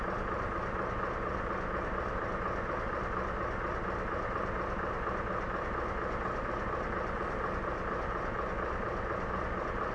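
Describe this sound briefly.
A railway engine idling: a steady, unchanging hum with a prominent mid-pitched tone.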